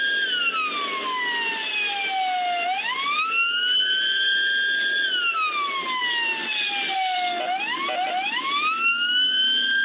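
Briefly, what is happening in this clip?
Ambulance siren in wail mode: one tone that rises, holds briefly at its top.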